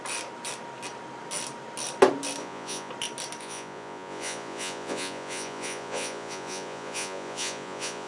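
A hand ratchet clicking in slow, uneven strokes, a few clicks a second, as bolts are tightened on a lawnmower engine. A single louder knock comes about a third of the way through.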